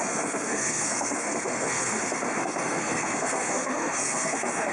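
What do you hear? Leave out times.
Long freight train of container wagons, hauled by a JR Freight EF210 electric locomotive, running past at speed.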